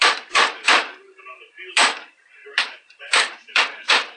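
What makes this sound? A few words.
hammer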